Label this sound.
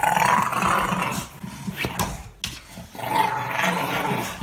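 dog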